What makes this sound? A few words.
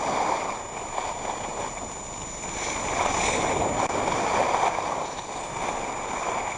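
skis on snow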